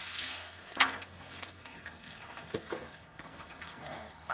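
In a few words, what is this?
footsteps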